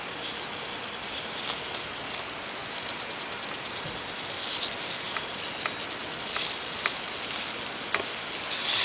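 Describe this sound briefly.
Scattered crackling and ticking of small gravel and grit under the knobby tyres of an RC scale crawler as it creeps over a log, over a steady outdoor hiss.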